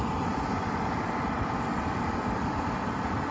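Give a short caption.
John Deere loader tractor's diesel engine running steadily as the tractor drives past.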